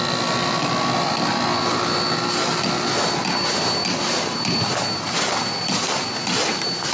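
Footsteps of a person walking over lawn and a paver driveway, starting about two and a half seconds in at a steady pace of a step roughly every half second or so. Before them, a steady hum with a thin high whine.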